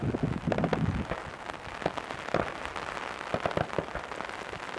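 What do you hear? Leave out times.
Aerial daytime fireworks crackling: a dense, continuous run of small sharp firecracker reports.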